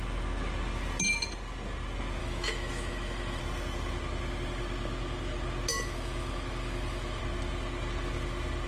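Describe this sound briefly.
A metal fork clinks now and then against ceramic and glass bowls as fish fillets are dipped in egg wash and turned in cornmeal. Under the clinks runs a steady low hum.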